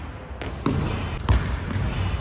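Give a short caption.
A basketball being dribbled and bouncing on a hardwood gym floor, with repeated sharp thuds that ring briefly in the hall.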